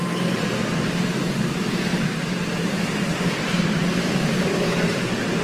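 Steady low hum with an even hiss of background noise, with no distinct knocks or thuds standing out.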